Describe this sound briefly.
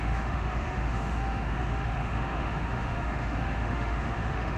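JR West 221 series electric train running along the track, heard from inside the front car as a steady rumble of wheels and running gear.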